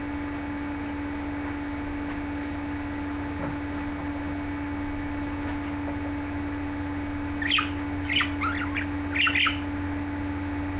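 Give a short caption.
Pet budgerigars chirping in short, sharp calls.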